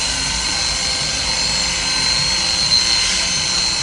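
Electric hair clippers running steadily during a haircut: an even whirring with a thin high whine.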